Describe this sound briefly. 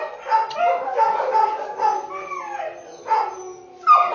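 Many shelter dogs howling, barking and yelping together in overlapping voices.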